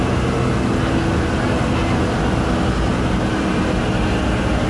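Amphibious duck boat's engine running steadily under way, a constant rumble with a few held low tones.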